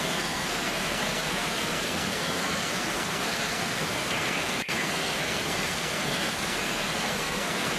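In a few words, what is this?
waterfall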